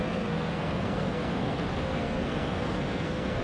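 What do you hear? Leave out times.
Dirt modified race car's V8 engine heard from inside the cockpit on track, running loud at a fairly steady pitch.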